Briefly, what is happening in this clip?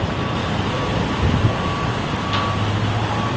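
Steady background noise picked up by an earphone microphone.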